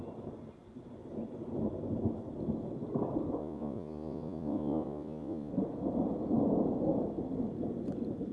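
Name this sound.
thunder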